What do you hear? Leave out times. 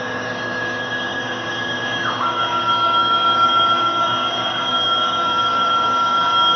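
CNC router table running: the steady drone of its 10 hp vacuum hold-down pump and dust collector under a high whine from the machine that jumps down and back up in pitch several times as the program runs.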